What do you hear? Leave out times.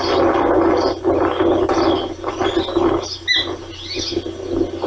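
Ospreys at the nest.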